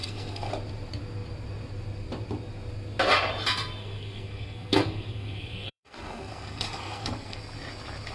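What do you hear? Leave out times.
A metal spatula scraping and knocking against an aluminium pot while bottle gourd pieces are stirred, in irregular strokes over a steady low hum.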